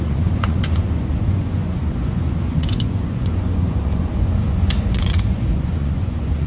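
Ratchet wrench with a 17 mm socket clicking a few times as it is set on a scooter's oil drain plug, with a short run of quick clicks about five seconds in. A steady low hum runs underneath.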